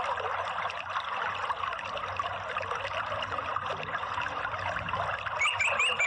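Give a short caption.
Steady trickling, running water.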